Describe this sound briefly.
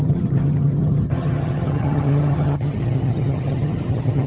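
A motor vehicle's engine running.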